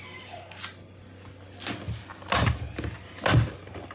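A few hard knocks on a hard surface, the two loudest about a second apart near the middle, with lighter taps around them.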